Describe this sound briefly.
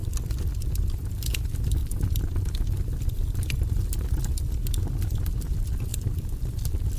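Wood logs burning in a fireplace: a steady low rumble of flames with frequent sharp crackles and pops scattered throughout.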